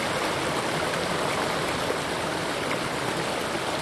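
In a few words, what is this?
stream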